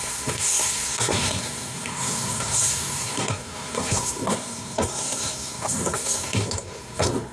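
Metal ladle stirring and scraping pork ribs in curry paste around an aluminium pot, with irregular sharp clinks against the pot's wall. A light sizzle of the meat frying runs underneath.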